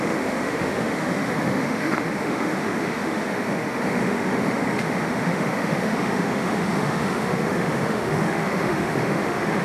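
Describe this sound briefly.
Steady rushing of a waterfall, water pouring over rock ledges.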